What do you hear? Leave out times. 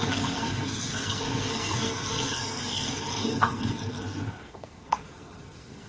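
Kitchen tap running into a stainless steel saucepan, filling it over a block of instant noodles.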